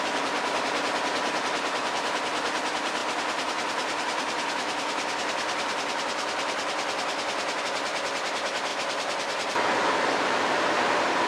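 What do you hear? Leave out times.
Air-jet loom running at speed: a steady, dense mechanical clatter with a hiss of air and a constant high hum.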